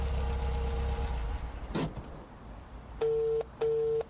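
Telephone ringing tone: two short beeps of one steady pitch close together near the end, a double ring. Before it there is a faint steady hum and a click about two seconds in.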